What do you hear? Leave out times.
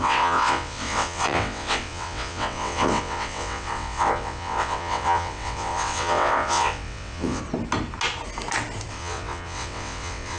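A screwdriver and loose screws clicking and clattering against the plastic air cleaner housing and metal parts of a Briggs & Stratton engine as the screws are backed out and the housing is lifted off.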